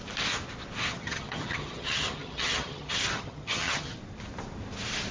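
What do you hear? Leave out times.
A sponge rubbing leather dye onto a thin leather strap.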